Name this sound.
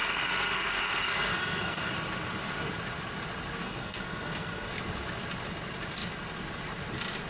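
diesel engine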